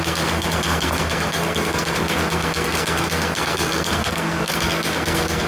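Plastic trigger spray bottle pumped rapidly, a fast run of sharp clicks and spritzes misting liquid onto sheet metal, with a short pause about four seconds in.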